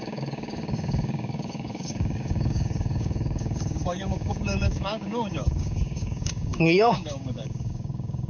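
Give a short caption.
A motorcycle passing close by.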